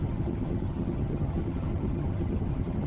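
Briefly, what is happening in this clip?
Caterpillar C13 ACERT diesel engine of a NABI 416.15 transit bus, heard from the rear seats, running with a steady drone.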